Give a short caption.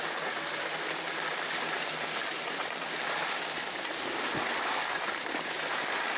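Skis sliding and scraping over groomed snow during a downhill run.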